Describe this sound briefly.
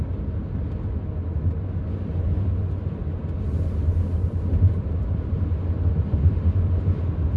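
Steady low rumble of road and engine noise inside the cabin of a 2018 Dodge Grand Caravan minivan cruising on a highway.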